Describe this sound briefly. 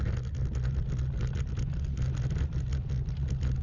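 Road bicycle rattling over cobblestones: a steady, loud rumble of tyres and frame on the pavé, shot through with constant irregular knocks and jolts.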